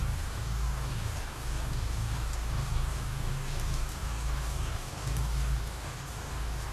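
Steady rain ambience: an even hiss of falling rain with a low rumble underneath.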